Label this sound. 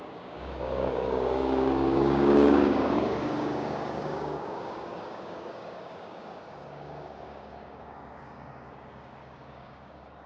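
truck engine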